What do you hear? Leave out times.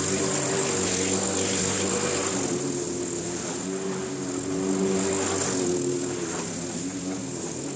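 Walk-behind petrol lawn mower engine running steadily while cutting grass, its note dipping briefly a few times as it works.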